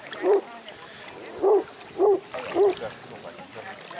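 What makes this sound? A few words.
dog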